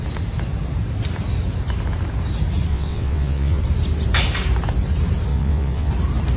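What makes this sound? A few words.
bird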